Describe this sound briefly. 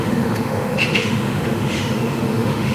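A few short, faint bird chirps over steady low background noise.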